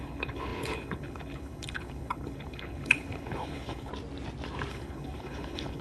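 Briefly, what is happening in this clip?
Close-up sounds of a person chewing and biting chicken and shrimp fettuccine Alfredo, with frequent sharp clicks scattered throughout.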